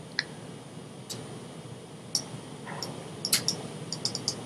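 A series of faint, irregular computer mouse clicks, about eight in all and coming closer together after the middle, over a quiet room hiss.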